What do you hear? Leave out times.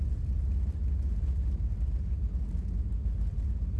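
Cabin noise of an Airbus A380 on its takeoff roll and climb-out.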